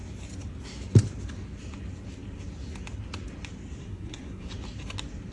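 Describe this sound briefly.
Hands handling chiffon ribbon and a small metal clip: light rustling and scattered faint clicks.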